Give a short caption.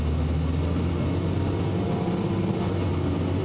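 Diesel bus drivetrain (Cummins ISL engine with Voith automatic transmission) heard from inside the cabin: a steady hum while the bus sits in traffic.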